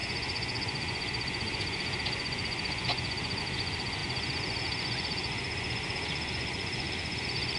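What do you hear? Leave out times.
Riverside bush ambience: a steady low rush under a constant high hiss.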